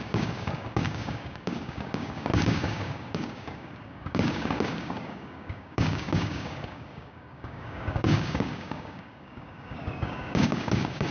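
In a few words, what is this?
fireworks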